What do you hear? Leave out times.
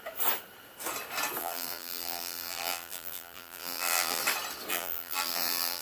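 Manual chain hoist being worked: its steel chains rattle and clink in irregular clicks and knocks.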